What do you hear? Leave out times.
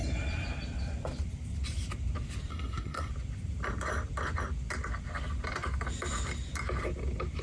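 Light clicks, taps and scrapes of hands working a small metal clamp and a wooden wedge against a semi-hollow guitar body while a glued crack is clamped.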